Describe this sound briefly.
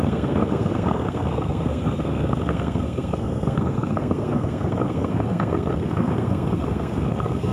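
Battery-powered toy airplane running with its propellers spinning, giving a steady, engine-like noise with a faint whine.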